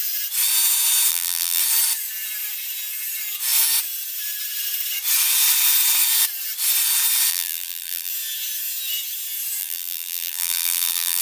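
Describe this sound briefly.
Angle grinder with a flap disc sharpening the cutting edge of a steel mower blade held in a vise: a steady high grinding hiss that swells in repeated passes as the disc bites the edge.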